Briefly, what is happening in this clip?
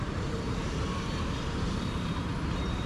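Steady rumble of wind and road traffic while riding, picked up on a helmet microphone.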